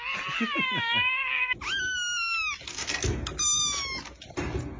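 Cat cries: one long wavering yowl, then a kitten shut in a wire crate gives two high-pitched, screaming meows, crying to be let out.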